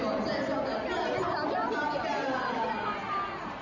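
Banquet guests, adults and children, talking over one another at their tables: a steady hubbub of overlapping voices in a large hall.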